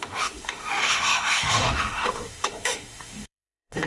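Spoon stirring and scraping in a pan of coconut curds frying and sizzling in coconut oil, browning into latik. There are irregular scraping clicks over the sizzle, and the sound breaks off for a moment near the end.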